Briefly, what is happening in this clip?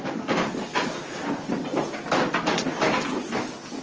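Pigs moving about inside a metal livestock trailer, with irregular clanks and knocks against the metal sides and floor and occasional grunts.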